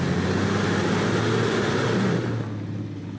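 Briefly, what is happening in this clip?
Toyota Land Cruiser 80-series engine pulling the truck slowly through deep mud, its revs rising and falling repeatedly as it works over the ruts.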